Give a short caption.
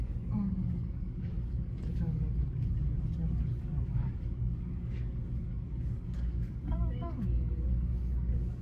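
A steady low rumble, with faint murmured voices a few times.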